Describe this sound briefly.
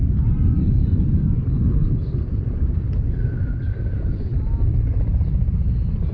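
Wind buffeting the camera's microphone: a loud, uneven low rumble that runs without a break, with faint voices behind it.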